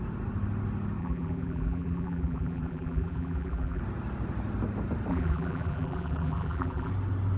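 Downtown street traffic: a steady low engine hum from vehicles, under a continuous wash of road noise.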